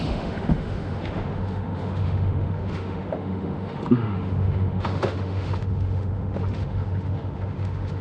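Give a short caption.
Water lapping and sloshing against a stand-up paddleboard hull, with a few short, sharper noises scattered through it.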